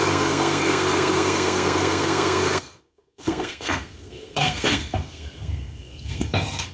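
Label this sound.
mixer grinder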